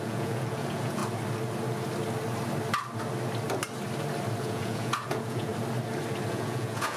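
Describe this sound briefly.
Biryani cooking: a metal utensil clinks sharply against a cooking pot a few times, over a steady hum and a sizzling, stirring noise.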